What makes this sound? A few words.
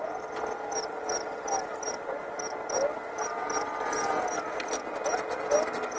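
insect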